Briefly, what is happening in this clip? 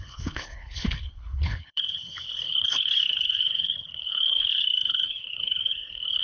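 A chorus of spring peepers.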